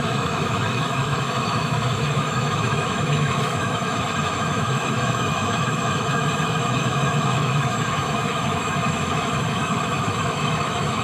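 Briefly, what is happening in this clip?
Handheld gas brazing torch flame burning steadily on a copper pipe joint at a refrigerator compressor.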